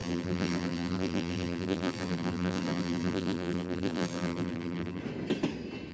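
Freight train of boxcars rolling past close by: a steady loud rumble with rapid clattering wheel clicks and a few brief high squeals. The sound eases slightly as the last car passes about five and a half seconds in.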